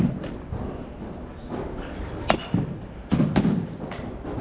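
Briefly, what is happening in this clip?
Sharp cracks and thumps of baseballs in a batting cage, from bat contact and balls striking the net and fence.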